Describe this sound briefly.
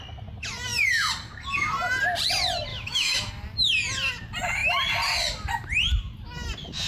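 Birds chirping and whistling: many short, quick calls that overlap and sweep up and down in pitch throughout.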